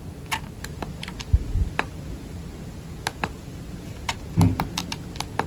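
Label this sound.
button clicks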